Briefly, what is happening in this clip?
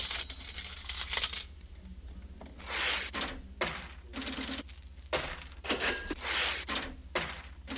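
A sparse, irregular run of short metallic clinks and jingles, some with a brief ringing tone, over a steady low hum.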